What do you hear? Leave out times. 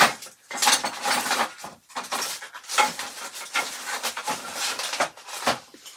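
Someone rummaging through stored items in search of spare wheel packs: a run of irregular clattering, rubbing and knocking as things are moved about.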